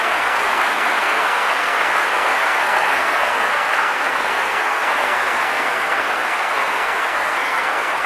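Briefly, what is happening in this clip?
Large concert-hall audience applauding steadily, greeting the soloist and conductor as they come onstage before a concerto.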